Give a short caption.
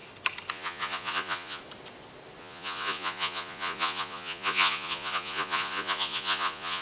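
Typing on a Leopold FC700RT mechanical keyboard with Cherry MX Brown switches.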